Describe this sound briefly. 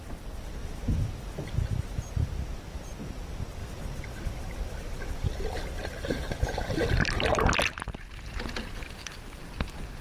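Muffled water noise from a camera held under the river surface.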